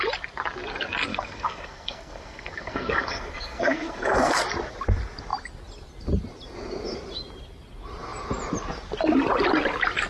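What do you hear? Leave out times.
Kayak paddle blades dipping into calm river water.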